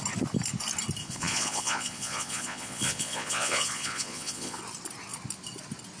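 Three dogs play-fighting at close range: short, scattered dog sounds and scuffling, fading a little toward the end.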